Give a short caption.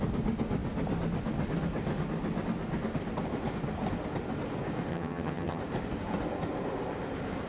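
Steam tank locomotive under steam, hauling coaches and a goods van past close by, with a rapid steady beat and wheels clattering over the rails.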